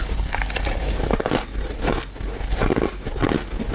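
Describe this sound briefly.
Close-up crunching and chewing of a mouthful of crushed ice with small ice cubes, bitten down in rapid crackling crunches.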